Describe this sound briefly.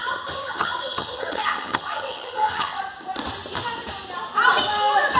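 Children playing ball in a gym hall: balls bouncing and thudding on the court floor among children's shouting and chatter.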